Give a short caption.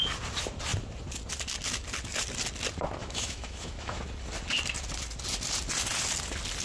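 Rubbing on a bare oak tabletop.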